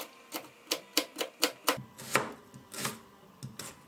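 Kitchen knife chopping carrot on a plastic cutting board: a run of sharp knocks, about three a second, coming quicker for a moment between one and two seconds in.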